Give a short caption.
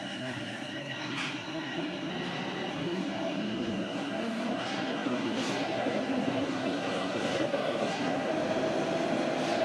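Bombardier Toronto Rocket subway train pulling out of the station. The traction motors' whine climbs steadily in pitch and grows louder as the train accelerates past, over wheel and rail rumble.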